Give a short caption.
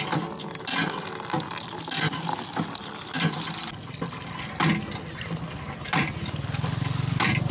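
Borehole hand pump being worked to fill a plastic bucket.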